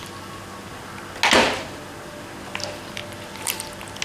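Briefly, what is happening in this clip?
Disposable aluminium foil roasting pan crinkling as raw chicken pieces are laid into it by hand: a few short crackles.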